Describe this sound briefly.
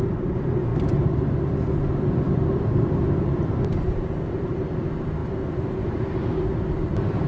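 Car cabin noise while driving: steady engine and tyre hum.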